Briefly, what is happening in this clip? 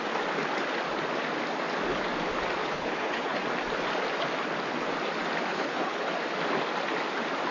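River water flowing steadily, an even, unbroken rush.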